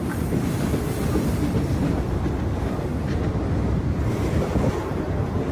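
Freight train of enclosed autorack cars rolling past: a steady, even rumble of steel wheels on the rails.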